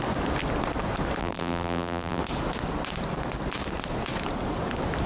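Wood campfire on a tree stump crackling, with frequent irregular sharp pops over a steady low rush of burning.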